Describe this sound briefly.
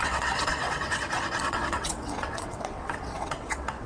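Metal chopsticks clicking and scraping against ceramic plates and side dishes as food is picked up, in many short sharp clinks.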